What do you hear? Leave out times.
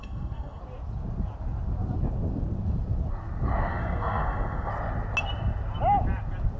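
Spectators' and players' voices and calls over a steady low rumble.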